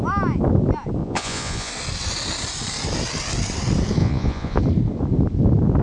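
Water rocket car launching from its pad. About one and a half seconds in, a sudden loud hiss of pressurised water and air jets from the bottle nozzles; it lasts about three seconds and fades as the thrust runs out.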